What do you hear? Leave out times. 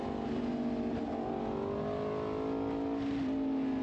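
Yamaha MT-10's crossplane inline-four engine running at speed, its pitch falling as the throttle is rolled off and rising again when it is opened, several times over.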